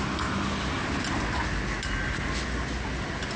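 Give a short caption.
Steady low rumble of street traffic and engines, with scattered faint clicks.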